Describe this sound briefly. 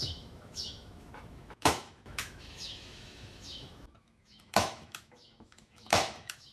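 Manual hand staple gun firing into a wooden board: three sharp snaps.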